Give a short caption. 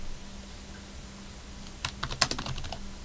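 Typing on a computer keyboard: quiet, irregular keystrokes coming in short runs.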